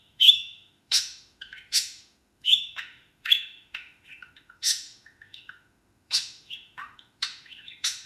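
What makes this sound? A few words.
budgerigar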